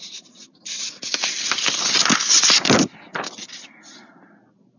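Sheets of paper rustling and sliding as drawings are handled and shuffled, building over about two seconds and ending in a soft knock about three seconds in.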